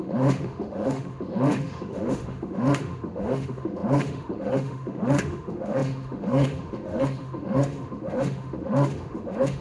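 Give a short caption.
Electrolux Turbo AquaJet LTA15 direct-drive top-loading washing machine in its agitation cycle.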